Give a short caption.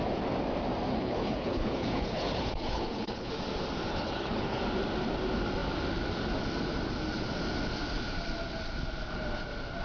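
Electric commuter train running in along the platform: a dense rumble of wheels on rail.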